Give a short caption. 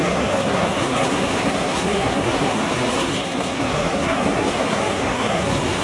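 Fast mountain river rushing over rocks and rapids: a steady, loud wash of water noise.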